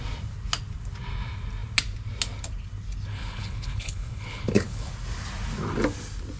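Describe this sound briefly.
Handling noise from connecting battery cables by hand: irregular clicks, clanks and rustles of metal cable terminals, tools and a plastic bag.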